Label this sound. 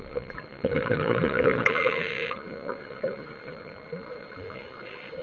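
air bubbles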